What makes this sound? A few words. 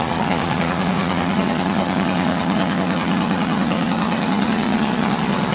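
motorcycle engine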